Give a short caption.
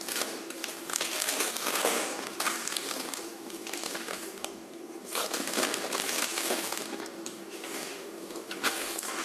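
Plastic film bag crinkling and rustling as X-ray film sheets are unpacked by hand in a printer's film drawer, with cardboard box handling, knocks and clicks. A steady low hum runs underneath.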